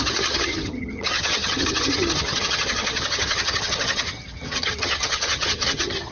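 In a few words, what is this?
pigeon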